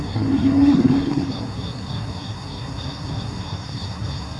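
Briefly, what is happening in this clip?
Crickets chirping in a steady, pulsing high trill over a low rumble of distant traffic.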